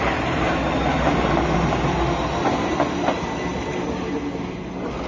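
Diesel-electric locomotive running light and passing close at low speed: its engine runs under a steady clatter of steel wheels on the rails. Two sharp wheel clacks come about three seconds in, and the sound fades as it moves away.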